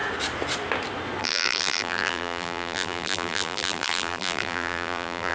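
A knife slicing a peeled raw nendran plantain into thin chip rounds by hand: a light, crisp tick with each quick stroke, a few a second, as the slices drop onto a plate. There is a brief scraping rustle about a second in and a sharper click near the end.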